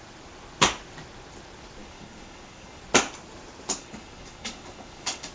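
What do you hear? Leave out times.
A handful of sharp, irregular clicks or taps against a quiet room.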